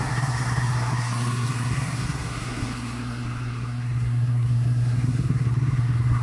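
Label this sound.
engine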